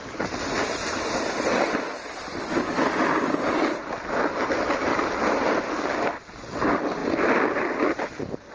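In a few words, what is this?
snow sliding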